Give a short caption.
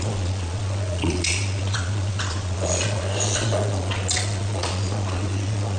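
Close-up wet eating sounds of kadhi pakoda and rice eaten by hand.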